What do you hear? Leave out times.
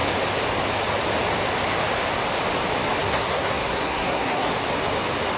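Steady rain falling, an even hiss with a few faint scattered drips.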